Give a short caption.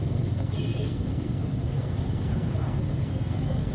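Heavy rush-hour street traffic, mostly motor scooters and cars, a steady engine and tyre rumble with short horn toots now and then.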